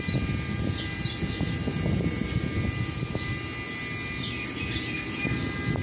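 Outdoor background: a low, uneven rumble with short falling bird chirps now and then.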